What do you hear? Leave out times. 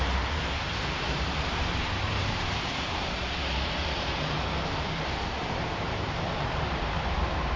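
Scania 164L 480's V8 diesel engine pulling away in traffic, with a deep exhaust note over the hiss of passing vehicles on a wet road.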